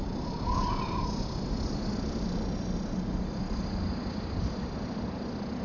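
Desert ambience: a steady low rushing noise, with one short bird call about half a second in.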